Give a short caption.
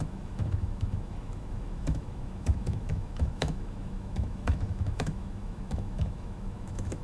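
Typing on a computer keyboard: irregular keystrokes, some struck harder than others, over a low steady hum.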